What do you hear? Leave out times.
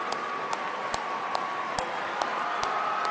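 A large audience applauding at length, a dense steady clatter of many hands.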